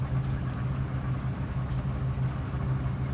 Lithuania, Antaliepte, at hydro power plantat
small hydro power plant, one tube is leaky, so theres a sound of water mixed with roaring of water pump